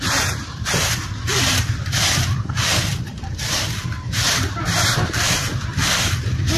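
A broom swept briskly over grass, swishing in regular strokes at about two a second.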